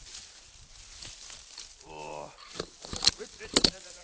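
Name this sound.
camera rustling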